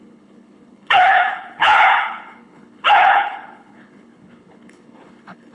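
Puppy barking three times, sharp and loud, with about a second between the first two and the third. A few light clicks follow near the end as it steps onto the hard floor.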